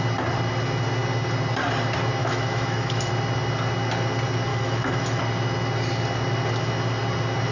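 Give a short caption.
Plastic spatula scraping and clacking against a stainless steel frying pan as slices of chorizo de Bilbao fry in a little oil, with irregular knocks.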